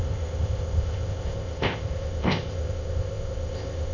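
Plastic deck cover of a riding lawn mower being pressed back into place on the steel deck: two sharp knocks about half a second apart, a couple of seconds in, over a steady low hum.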